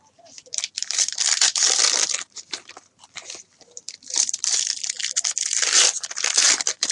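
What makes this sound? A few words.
foil wrapper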